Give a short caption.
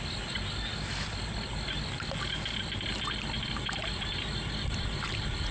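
Frogs calling.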